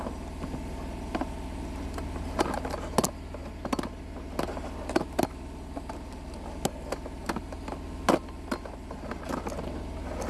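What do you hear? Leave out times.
An engine idling steadily, with scattered clicks and light knocks over it.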